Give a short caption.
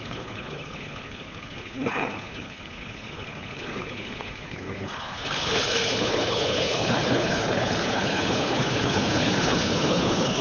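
Yamaha R1 sport bike's inline-four engine heard on board, revving and pulling through the gears, its pitch climbing and dropping back again and again, over steady wind rush.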